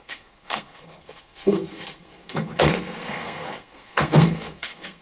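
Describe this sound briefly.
A wooden board being fitted into the base of a range-hood spray booth: a string of irregular knocks and short scrapes as it is shifted and bumped into place.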